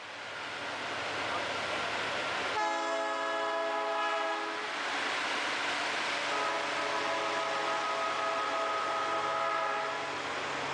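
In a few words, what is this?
train horn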